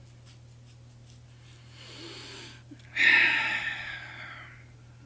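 A man's breath, not speech: a soft in-breath about one and a half seconds in, then a louder, longer out-breath like a sigh that fades away over about two seconds.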